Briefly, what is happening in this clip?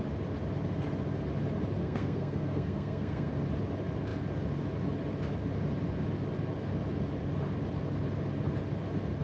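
Indesit IDC8T3 condenser tumble dryer running with a steady low hum and whir, with a few faint ticks now and then.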